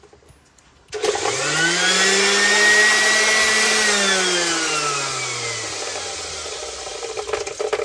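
Electric sander switched on: its motor spins up to a steady whine over a loud hiss, then slows with the pitch falling over a few seconds, and the sound cuts off near the end.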